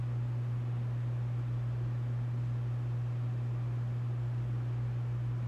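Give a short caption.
A steady low hum with an even hiss over it, unchanging throughout.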